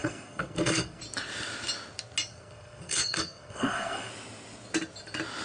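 Sharp metallic clicks, taps and light scraping as an aluminium cylinder head and hand tools are handled on the cylinder studs of a Simson M500 two-stroke moped engine. The clicks are spread out, about a second or more apart, and the loudest comes about three seconds in.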